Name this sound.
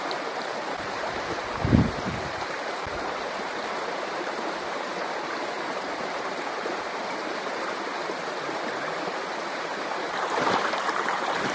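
river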